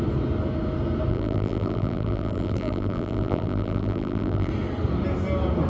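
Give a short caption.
Interior of a London Underground District line train running at speed: steady rumble of wheels on rail.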